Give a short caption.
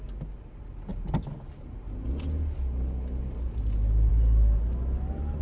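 Street traffic.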